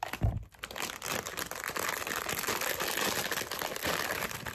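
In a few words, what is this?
snack wrapper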